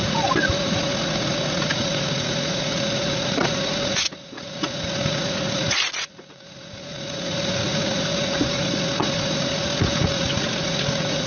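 Steady machine hum in a machine shop, with a handful of sharp metallic clinks as hand tools and T-slot bolts are worked while a fixture is removed from a CNC machining center's table. The hum drops away for a couple of seconds about halfway through.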